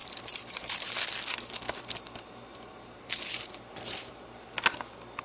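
Thin plastic shrink wrap crinkling and tearing as it is peeled off a Blu-ray case, busiest in the first two seconds, then a few short crinkles and a click near the end.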